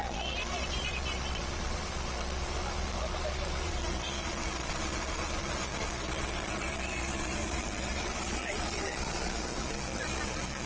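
Diesel engine of a truck-mounted crane running steadily, a constant low hum, with brief voices of workers now and then.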